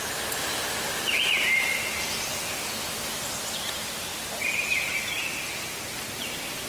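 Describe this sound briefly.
Forest ambience: scattered short bird calls and chirping phrases from several songbirds over a steady background hiss.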